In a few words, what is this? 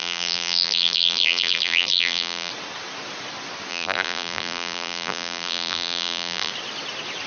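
bird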